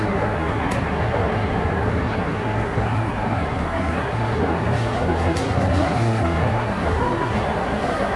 BNSF Bridge, Valley Park, Missouri, USA - BNSF Bridge
Recording from Meramec Greenway beneath the BNSF railway bridge where it crosses the Meramec River. It is a Baltimore three span through truss bridge and was built in 1923. An estimated 30 trains cross it a day. A couple is heard overhead returning from a dangerous walk to its center pier.
Saint Louis County, Missouri, United States